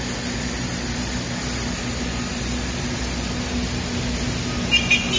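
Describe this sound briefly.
Steady low drone of heavy construction machinery engines running, with a constant hum.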